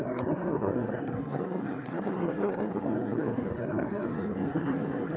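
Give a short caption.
Boeing 767 freighter's GE CF6 turbofan engines running at taxi power, heard as a steady rush of jet noise.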